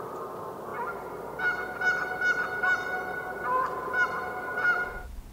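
Geese honking, a string of repeated, overlapping calls over a faint steady hiss; the calls cut off suddenly near the end.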